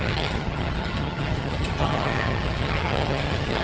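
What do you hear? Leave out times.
A John Deere excavator tearing into a steel-frame building: a steady engine rumble under the rough crunch and scrape of debris.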